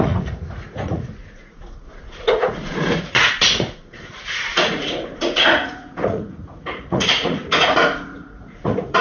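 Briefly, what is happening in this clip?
Hydraulic cherry-picker engine hoist being pumped by hand to lift an engine.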